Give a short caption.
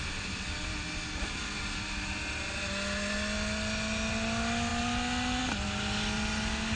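BMW S1000RR inline-four sport bike engine accelerating hard through the gears.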